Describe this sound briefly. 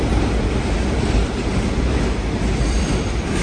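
R211S subway train rolling slowly past along the platform: a low rumble of wheels and running gear under a steady electrical hum, growing louder.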